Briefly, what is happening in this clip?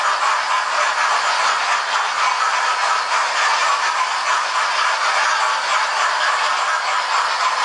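Model steam locomotive running on the layout track, hauling a train of coaches. It makes a steady, even running noise.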